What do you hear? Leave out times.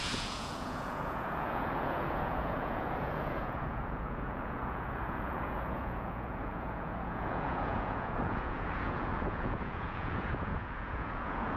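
Wet-street ambience in the rain: a steady wash of noise from rain, tyres on the wet road and wind buffeting the microphone, growing louder.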